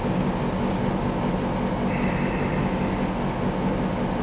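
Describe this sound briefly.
Steady machine hum.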